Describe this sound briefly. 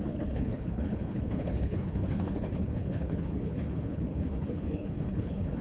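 Covered hopper cars of a long freight train rolling past, steel wheels clacking over the rail joints in a steady rumble.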